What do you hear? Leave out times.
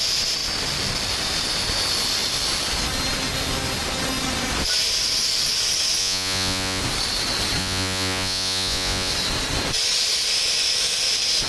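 Angle grinder running with its disc cutting into a stainless-steel corrugated exhaust flex pipe.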